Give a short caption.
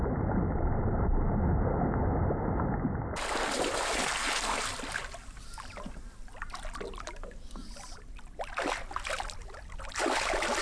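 A hooked fish thrashing and splashing at the water's surface on the line, in irregular bursts, with water sloshing. For a long middle stretch the sound turns dull, its high end cut off.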